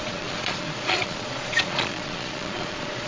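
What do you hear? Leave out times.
Light metal clicks and clinks of a steel butt-joint exhaust clamp being slid and seated on the exhaust pipe, about six sharp clicks in all.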